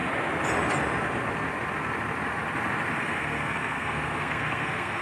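Heavy construction machinery's diesel engine running steadily at a constant level.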